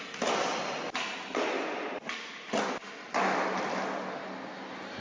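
Skateboard hitting concrete again and again: about seven sharp, echoing knocks over three and a half seconds as the board lands and clatters after a failed flip trick and the skater falls.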